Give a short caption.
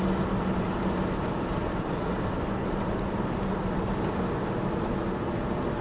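Car driving at a steady speed, heard from inside the cabin.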